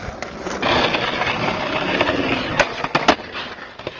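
Skateboard wheels rolling on rough asphalt, with three sharp clacks of the board about three seconds in.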